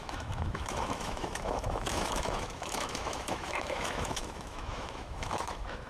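Dry brush and twigs crackling, scraping and snapping against the body and gun as someone pushes on foot through dense scrub, with footsteps in among them. The snaps come fast and uneven, with two louder clusters near the end.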